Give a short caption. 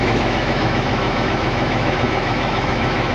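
Scania Omnicity bus's diesel engine idling steadily, heard from inside the passenger saloon.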